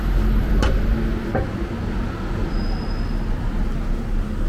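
Road traffic running past on a town high street, a steady low rumble. A sharp knock sounds about half a second in, with a softer one shortly after.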